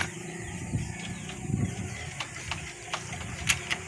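Kick-start lever of a Rusi 150cc motorcycle being pushed against a stiff, jammed kick: a few dull thuds and sharp mechanical clicks, and the engine does not turn over or start. The mechanic traces the stiffness to a loose screw on the magneto side.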